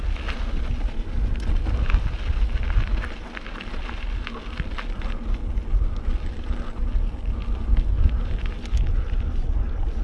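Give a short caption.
Mountain bike ridden over rough trail: wind rushing on the microphone over the rattle and clatter of the bike and tyres on the ground.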